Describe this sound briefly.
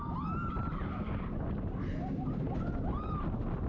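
Wind rushing over the microphone and the steady rumble of a steel roller-coaster train running along its track at speed.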